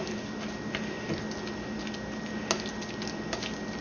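Spatula faintly squishing and scraping soft scrambled eggs around a nonstick skillet, with a few light taps, over a steady low hum.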